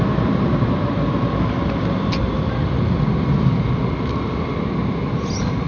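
Red S-Bahn electric multiple unit pulling away along the far platform track: a steady low rumble with a faint even motor hum, fading slightly as it moves off.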